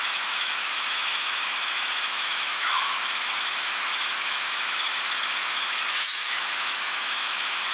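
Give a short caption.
Olive oil sizzling steadily in a cast-iron skillet of ajillo simmering over a campfire grill.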